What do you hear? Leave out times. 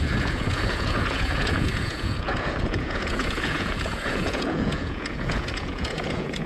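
Mountain bike riding over a rough, rocky trail: a steady rush of tyre and trail noise with frequent rattling knocks from the bike.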